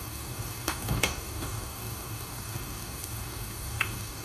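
Tomato-based stew simmering in a wok over a gas burner: a steady low rumble, with a few faint clicks and pops around a second in and one near the end.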